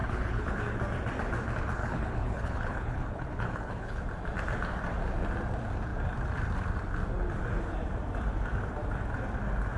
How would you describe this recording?
9am, street sounds recorded from my 1st floor hotel room window. Just as it started to lightly snow.